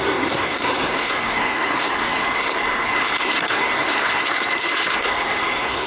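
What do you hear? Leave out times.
Sharp metal clicks and knocks from parts being handled and fitted during assembly of a gear reduction unit.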